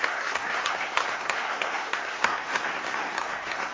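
Audience applauding: a dense patter of many hands clapping that eases off a little toward the end.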